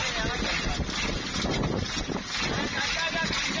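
Wind rumbling on the microphone over the raised voices of a crowd of men, with a man calling "chacha" near the end.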